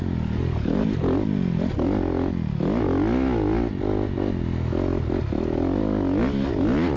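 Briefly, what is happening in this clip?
Dirt bike engine revving up and down over and over while riding, with frequent knocks and clatter from the bike going over rocky ground.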